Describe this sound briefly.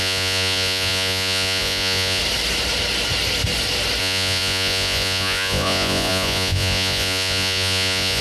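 Voices of people and children calling at a distance, over a steady high background hum and a few sharp clicks.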